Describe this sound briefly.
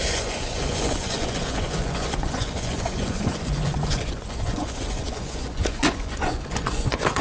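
Clothes iron sliding and pressing over a damp cloth laid on wood strips, to steam them for bending, with a few sharp knocks.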